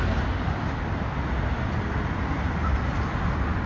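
Steady city street traffic noise from passing cars.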